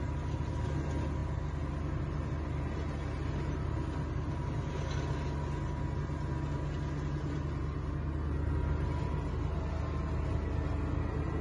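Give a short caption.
Tractor engine running steadily under load, driving an AGF Garto offset flail shredder through dry weeds and grass. This is heard from inside the cab as an unbroken hum with a faint steady whine.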